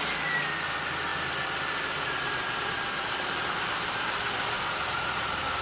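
Car engine idling just after start-up, with a faint high whine that slowly falls in pitch. The engine has an intake vacuum leak that makes it stall intermittently.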